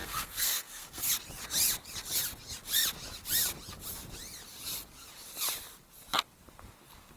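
Carbon fishing pole being shipped back, sliding and rubbing in a run of rough strokes about twice a second, with a single sharp click about six seconds in.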